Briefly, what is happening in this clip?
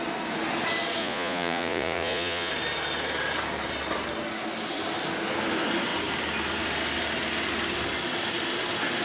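Steady factory machinery din.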